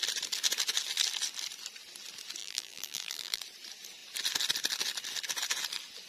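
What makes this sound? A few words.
foil sachet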